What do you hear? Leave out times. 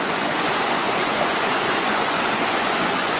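Small forest stream running over stones and a low cascade: a steady rushing babble of water.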